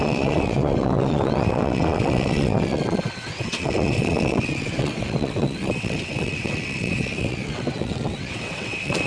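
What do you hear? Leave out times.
Electric fishing reel's motor whining as it winds in line.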